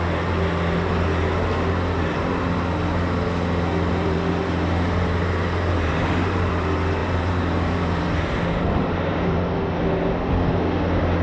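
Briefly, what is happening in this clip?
Bobcat skid steer's diesel engine running steadily as it carries and handles a round bale of corn stalks for bedding.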